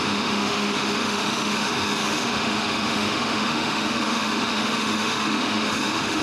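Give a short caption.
Cincinnati tool and cutter grinder running steadily, its coarse grinding wheel being dressed by hand to restore its cutting surface.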